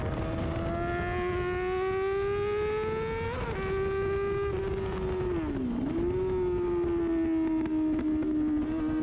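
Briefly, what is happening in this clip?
Sport motorcycle engine running hard at track speed, heard from a camera mounted on the bike.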